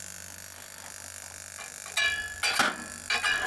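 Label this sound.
heater fan motor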